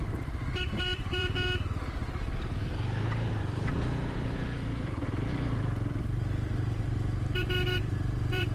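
Motorcycle engine running steadily on the move. A horn beeps in quick strings of short toots about half a second in and again near the end.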